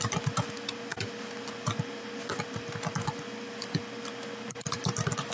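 Computer keyboard being typed on: irregular single keystrokes and short runs of clicks, over a faint steady hum.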